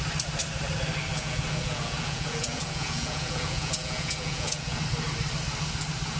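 Diesel-electric locomotive (KAI CC 203) idling at a standstill, a steady low engine hum with a few faint sharp ticks over it.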